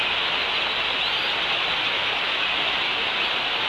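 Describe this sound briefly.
Steady outdoor background hiss picked up by a nest-cam microphone.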